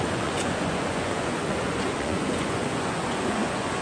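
Steady rush of river water flowing over stones: an even hiss that does not let up.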